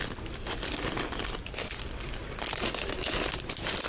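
Paper and small craft supplies being handled and rummaged through: light rustling and crinkling with soft clicks and taps, busier about two and a half seconds in.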